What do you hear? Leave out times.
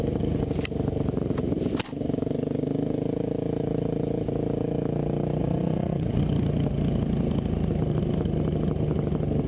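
Dirt bike engine running loud and close, its pitch rising and falling as the throttle is worked.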